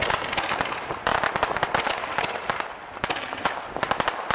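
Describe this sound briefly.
Aerial fireworks crackling and popping.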